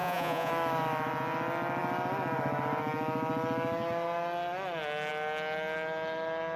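Two-stroke 115 cc race motorcycle engine screaming at high revs as it accelerates out of a corner and away down the straight. The pitch drifts slowly down and twice dips and climbs again at gear changes, about two and a half and four and a half seconds in, then the sound cuts off abruptly near the end.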